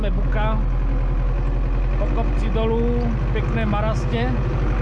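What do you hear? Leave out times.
Zetor 7245 tractor's four-cylinder diesel engine running, heard from inside the cab while the tractor drives across a muddy field.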